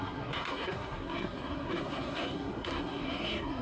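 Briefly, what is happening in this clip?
Metal spatula clanking and scraping against a wok as chicken offal is stir-fried, about ten sharp, irregularly spaced strikes over a steady rushing noise.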